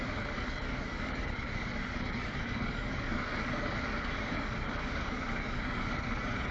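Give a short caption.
Motorcycle pulling away.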